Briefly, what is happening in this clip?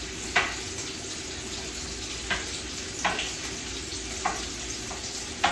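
Butter sizzling as it melts and heats in a frying pan on medium heat: a steady hiss with scattered small pops.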